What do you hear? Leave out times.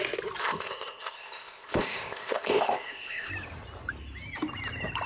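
Knocks and splashes from a wooden rowboat as plastic-bottle fish traps on lines are handled and thrown into the lake, with water sloshing at the hull. The knocks are scattered and sharp.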